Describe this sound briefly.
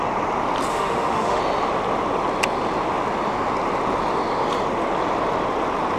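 Steady rush of a fast river current over riffles.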